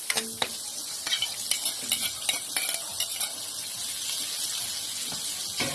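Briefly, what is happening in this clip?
Garlic and ginger sautéing in hot oil in a pan: a steady sizzle, with irregular scrapes and knocks of a spatula against the pan as sliced carrot, bell pepper and onion are stirred in.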